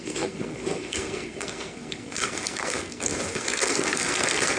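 Plastic snack bag crinkling and crackling under a hand, along with close crunching as crackers are chewed. The crinkling grows denser and louder in the second half.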